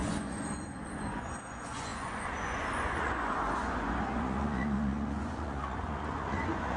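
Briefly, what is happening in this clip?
Heavy diesel trucks hauling belly-dump gravel trailers driving past, engines running steadily under load.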